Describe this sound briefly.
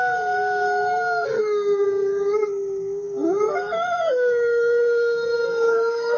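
A pack of wolves howling: long drawn-out howls that slide up and down in pitch.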